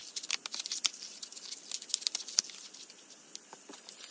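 Scissors cutting out a small paper logo: faint, irregular snips and paper crinkles, busiest in the first two seconds.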